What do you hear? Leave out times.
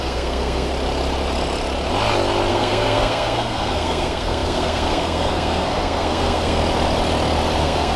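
Motorcycle engine running under way.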